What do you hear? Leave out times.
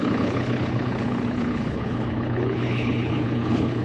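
JCB 541-70 telehandler's diesel engine running steadily while its boom is worked.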